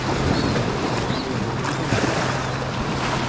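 Small waves washing over a pebble shore strewn with ice floes, with wind on the microphone. A steady low hum runs underneath, and a few faint, short, high bird chirps come through.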